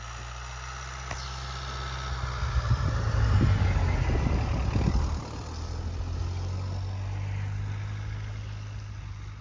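An SUV towing a caravan drives slowly past through deep snow, its engine running steadily under load. It gets louder as the car passes close, about three to five seconds in, then eases off as the caravan rolls by.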